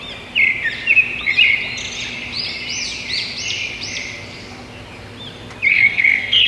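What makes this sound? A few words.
bird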